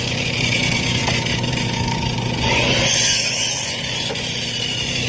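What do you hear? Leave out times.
Small gasoline engine on a portable bandsaw mill idling steadily.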